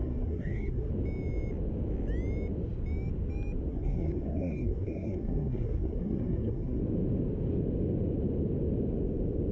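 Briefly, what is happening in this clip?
Steady wind rushing over the microphone in flight.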